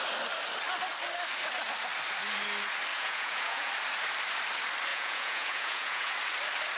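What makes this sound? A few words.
audience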